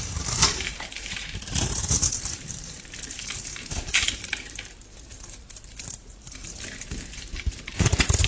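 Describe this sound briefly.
A knife cutting and scraping a bar of soap, a dry scratchy scrape with each stroke and pauses between strokes.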